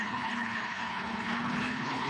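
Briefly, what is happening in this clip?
Drift cars, a Nissan Skyline among them, sliding sideways: engines revving up and down as the throttle is worked, over loud tyre squeal.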